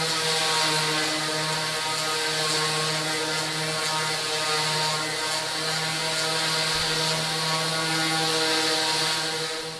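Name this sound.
orbital sander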